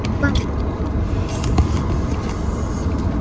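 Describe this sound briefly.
Steady low rumble inside a parked car's cabin.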